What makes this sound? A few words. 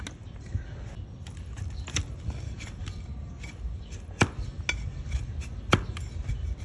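hoof trimming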